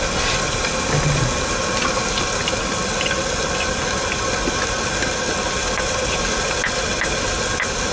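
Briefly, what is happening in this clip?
Steady hiss from a small camp stove heating a lidded stainless-steel pot that is letting off steam.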